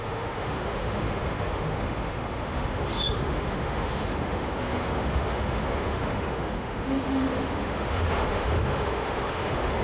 嘉和, Jiahe, Fangshan Township - In the village of Haiti
In the village of Haiti, traffic sound, Sound of the waves, birds sound
Zoom H2N MS+ XY
Pingtung County, Taiwan, 24 April 2018